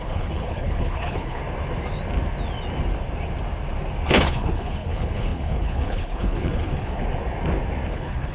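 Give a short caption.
Passenger train heard from inside the carriage, running steadily on the rails with a constant rumble.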